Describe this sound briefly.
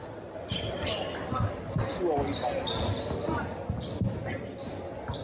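Basketball being dribbled on a hardwood gym floor: a string of irregular bounces.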